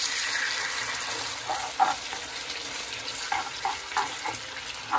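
Gochujang sauce sizzling in hot sesame oil in a pan with a steady hiss. From about one and a half seconds in, a stirring utensil knocks and scrapes against the pan several times.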